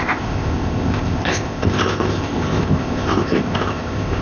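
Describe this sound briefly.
Crunching of a fried-chicken-style ice cream drumstick's crunchy breaded coating as it is bitten and chewed.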